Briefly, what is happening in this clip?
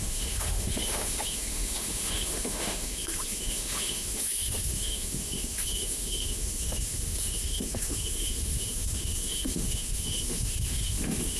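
Night chorus of insects.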